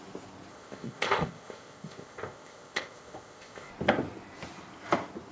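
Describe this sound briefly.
Irregular wooden knocks and clacks, about ten of them, as a wooden plane block and small hand tools are picked up, turned and set down on a wooden workbench.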